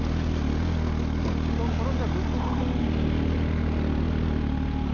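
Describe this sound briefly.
Motorcycle engine running at a steady speed, heard from on the bike itself.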